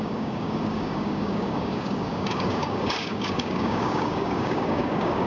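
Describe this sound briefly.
Airbus A321 jet engines on final approach and through the landing roll: a steady roar.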